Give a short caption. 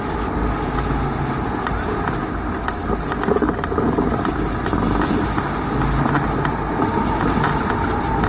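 Air rushing past an Icaro 2000 RX2 hang glider in flight: steady wind noise with a low rumble, and a few scattered light clicks.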